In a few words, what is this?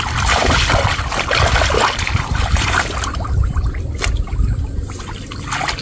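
water splashing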